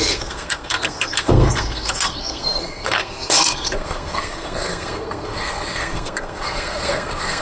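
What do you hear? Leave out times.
Small screws on a metal ECU holder being undone with an allen key while the metal box is handled: light metallic clicks and scrapes.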